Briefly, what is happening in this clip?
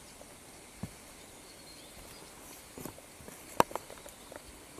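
Footsteps on a forest trail and leaves brushing past: scattered soft crackles and taps.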